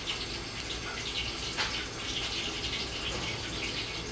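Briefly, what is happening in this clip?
Steady hissing kitchen background over a low hum, with faint scraping from a deba knife cutting a fish's flesh away from the bones on a wooden chopping block.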